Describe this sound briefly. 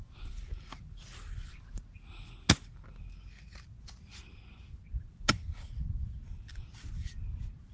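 Metal hoe blade chopping into hard clay soil.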